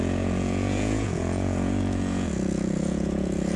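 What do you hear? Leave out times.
250cc enduro motorcycle engine running under throttle, its pitch climbing.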